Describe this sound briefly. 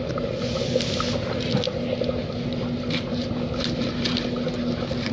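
A large aluminium pot of mustard-greens saag boiling hard over a wood fire while being stirred with a wooden stick: bubbling with many small knocks, clicks and crackles.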